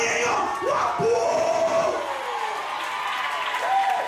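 A woman preacher's voice amplified through a microphone in long shouted calls, one held and sliding down in pitch about two seconds in, over the noise of a congregation.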